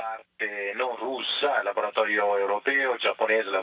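Speech only: a voice talking over a thin, telephone-like audio link.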